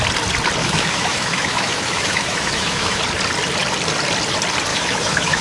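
Creek water trickling and flowing steadily.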